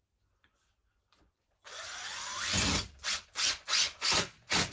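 Cordless drill driving a screw into a wall panel: it starts about two seconds in and runs steadily with a rising whine, then runs in about six short bursts until near the end.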